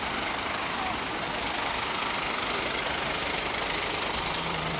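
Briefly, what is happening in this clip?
Fire engines idling in the street, a steady engine rumble, with other vehicles passing.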